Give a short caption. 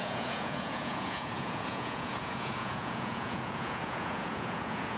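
Airbus A300F4-605R freighter's twin jet engines on low final approach and landing: a loud, steady jet noise.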